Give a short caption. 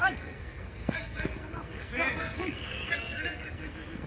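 Distant shouts and calls from footballers across the pitch, faint and scattered, over a steady low rumble.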